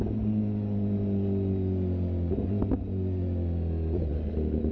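BMW S1000RR's inline-four engine running as the bike rolls through traffic, its revs sinking slowly. There is a short sharp crack at the start and another about three seconds in.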